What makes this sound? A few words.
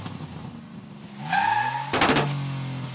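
engine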